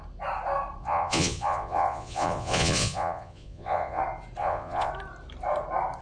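A dog barking over and over, about two to three barks a second. Two louder bursts of noise come a little over a second in and near three seconds in.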